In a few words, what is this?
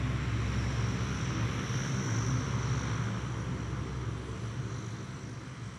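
airplane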